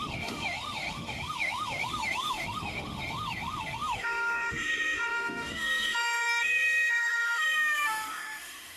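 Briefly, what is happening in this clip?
Gendarmerie emergency-vehicle sirens: two-tone sirens sounding together, stepping back and forth between high and low notes.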